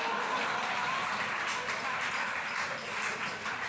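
Audience laughing and clapping after a joke, fading away over the few seconds.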